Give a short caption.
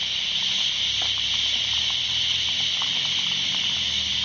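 A dense chorus of cicadas in the trees, one continuous high buzz with no break.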